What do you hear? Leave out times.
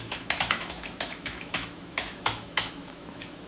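Computer keyboard typing: a quick, irregular run of faint key clicks.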